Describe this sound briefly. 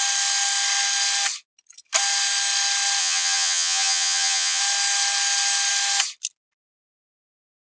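Small metalworking lathe running with a flat file held against the spinning workpiece.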